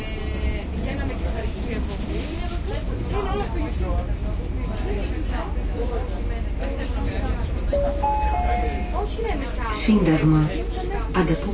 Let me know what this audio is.
A short ride in the Athens underground which took place on the 15th of July 2019.
People talking can be heard, the different announcements for each station, the door opening and closing etc.